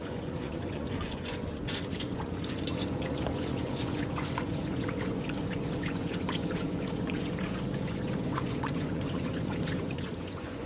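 Water splashing and trickling against the bow of an aluminium catamaran hull under way, with many small irregular splashes over a steady engine hum.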